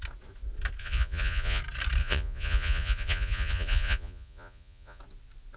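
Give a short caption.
Typing on a computer keyboard: two quick runs of keystrokes, with a few single key clicks between and after.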